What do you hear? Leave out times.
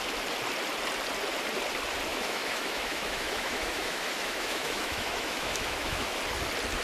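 Small mountain creek flowing, a steady rush of water.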